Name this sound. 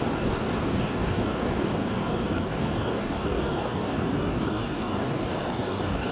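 rocket engine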